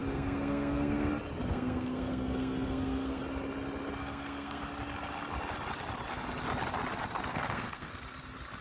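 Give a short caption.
Suzuki Gixxer SF 250's single-cylinder engine pulling hard from a standstill.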